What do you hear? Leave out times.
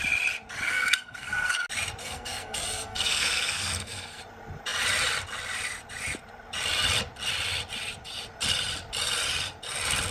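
Gouge cutting cedar spinning on a wood lathe.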